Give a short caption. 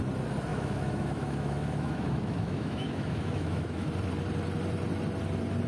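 Steady engine drone and road noise of a vehicle in motion, heard from on board.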